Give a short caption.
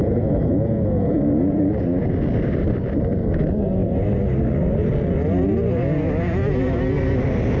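2001 Honda CR250 motocross bike's two-stroke single-cylinder engine being ridden hard on a practice lap, its pitch rising and falling over and over as the throttle is opened and shut through the gears.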